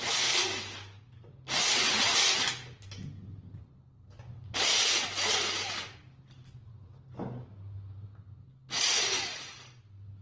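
A pneumatic tool on an air hose running in four short bursts, driving bolts into an engine crankcase, each burst with a hiss of exhaust air.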